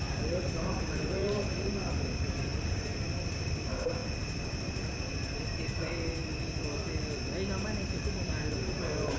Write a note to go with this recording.
Toma de audio / Paisaje sonoro del parque Los Alpes grabada con la grabadora Zoom H6 y el micrófono XY a 120° de apertura en horas de la noche. Se pueden escuchar algunas personas hablando, los sonidos de la naturaleza de manera tenue, la música de un parlante que se encontraba a unos metros del punto de grabación y el silbido de una persona llamando a su perro en algunas ocasiones. Sonido tónico: Naturaleza y personas hablando, Señal sonora: Silbido